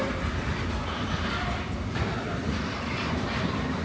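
Freight train passing, its wagons rolling by on the rails with a steady rumble.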